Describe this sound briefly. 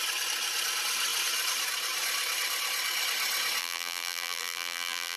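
Metal-cutting bandsaw blade cutting through a small 80 mm steel I-beam: a steady grinding hiss with high ringing tones from the blade in the cut.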